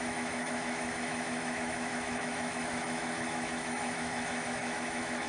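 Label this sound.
lathe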